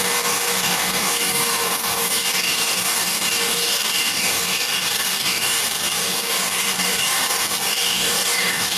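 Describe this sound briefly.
A few light ticks and a knock as the table-saw fence and setting block are handled.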